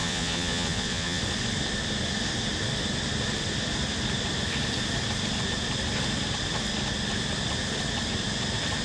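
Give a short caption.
Steady insect chorus that holds the same pitches throughout.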